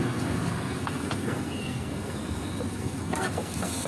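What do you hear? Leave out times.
Metal ladle scraping and clanking against a steel wok as fried rice is stir-fried.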